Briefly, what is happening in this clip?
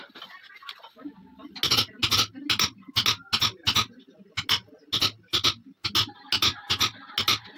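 A hammer striking a steel chisel into a hardwood gun stock.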